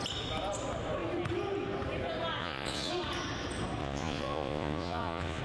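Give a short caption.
Basketball gym sound: players' and bystanders' voices echoing in the hall, with a ball bouncing on the hardwood floor.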